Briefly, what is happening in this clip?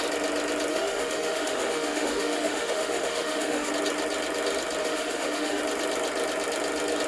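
8 mm cine film projector running: a steady motor hum with a fast, even clatter from the film transport.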